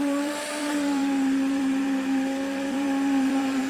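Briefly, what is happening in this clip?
Concrete poker vibrator running with a steady whine, its pitch dipping briefly a few times as the poker works in the wet concrete.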